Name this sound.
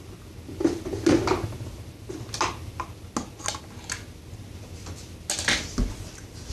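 handling noise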